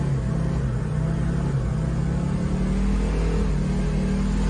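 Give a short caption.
Old Mercedes-Benz sedan engine held at full throttle during a burnout, the driven wheels spinning after the clutch is dropped. The revs stay high and steady.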